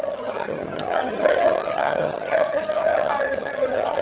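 Chatter: several men talking over one another in a room.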